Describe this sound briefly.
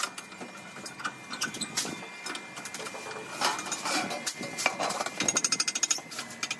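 Metal clatter from handling sheet steel in a manual sheet-metal folding machine: rapid trains of rattling clicks and knocks in several bursts.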